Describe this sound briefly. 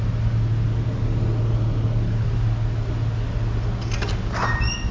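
Steady, loud low hum of a container ship's machinery and ventilation in the crew accommodation corridor.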